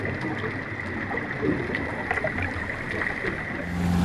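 Steady rushing, gurgling water heard underwater, with a faint steady high tone over it.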